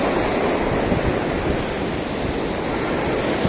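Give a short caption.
Ocean surf washing onto a beach as a steady, even rush of breaking waves. The sea is running rougher than usual, stirred up by a distant storm.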